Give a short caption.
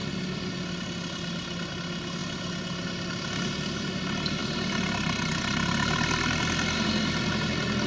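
Valtra tractor's diesel engine running under load while pulling a round-bale wrapper.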